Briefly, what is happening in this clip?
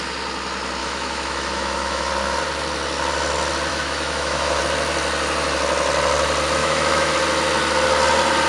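John Deere 7820 tractor's six-cylinder diesel engine running steadily.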